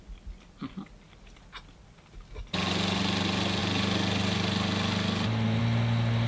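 Small outboard motor on an inflatable dinghy running steadily under way, cutting in suddenly about two and a half seconds in after a few faint clinks of cutlery on plates; its note shifts a little past halfway.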